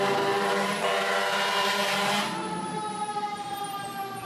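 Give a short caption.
Fire engine siren on a responding engine.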